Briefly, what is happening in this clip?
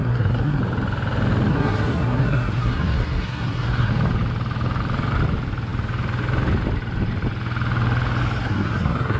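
Motorcycle taxi's engine running steadily under way, heard from inside its sidecar cab, with a constant low hum.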